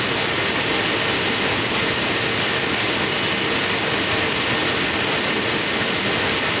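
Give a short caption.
Factory production machine running continuously: a loud, even mechanical noise with a constant hum and a couple of steady high whines, unchanging throughout.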